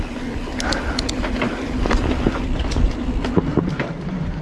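Giant Trance 3 mountain bike riding fast down dirt singletrack, heard from a camera on the rider: wind on the microphone and tyre rumble, with clicks and rattles from the bike over the bumps. Near the end the tyres roll onto wooden boardwalk planks, with a run of knocks.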